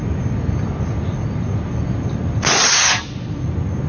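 Homemade compressed-air cannon built from an old fire extinguisher firing: a sudden loud blast of air about two and a half seconds in, hissing out over about half a second.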